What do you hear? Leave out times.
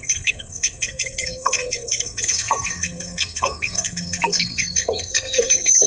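Baby birds in the nest calling.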